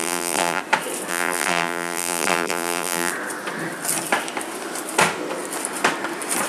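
Several sharp, irregularly spaced taps and clicks against a steel plate as hands gather and press a soft rice-flour-and-greens dough into balls.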